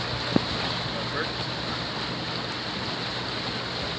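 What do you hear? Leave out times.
Wind buffeting the microphone aboard a tour boat under way, over a steady low engine hum and the wash of water past the hull.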